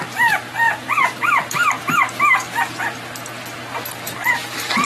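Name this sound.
puppy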